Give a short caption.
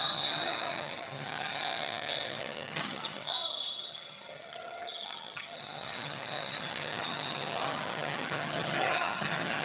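Busy indoor volleyball hall: many voices of players and spectators calling and shouting, with sharp smacks of volleyballs being hit and bouncing, and short high squeaks of sneakers on the court floor, all echoing in a large room.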